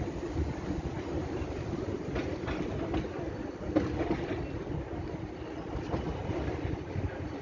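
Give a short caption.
Passenger train running along the track, heard from on board: a steady rumble of wheels on the rails with a high wheel squeal, and an occasional click.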